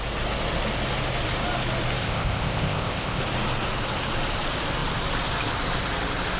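Steady rush and splash of water from a backyard pool's wall spillways and jets pouring into the pool, with a low steady hum under it for the first half or so.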